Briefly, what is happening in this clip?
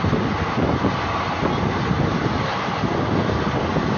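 Steady running noise of a moving vehicle: a continuous, even rumble and rush with no pauses.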